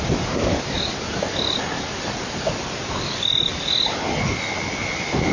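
Night chorus of frogs and insects: short high-pitched chirps every second or so, with a steady insect trill starting just past the middle, over a low rustling.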